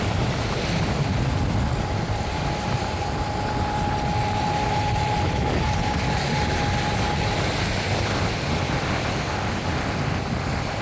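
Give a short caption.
Small waves washing up and drawing back on a sandy beach, with heavy wind rumble on the microphone.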